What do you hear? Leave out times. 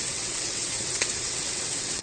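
Food sizzling and crackling in a frying pan.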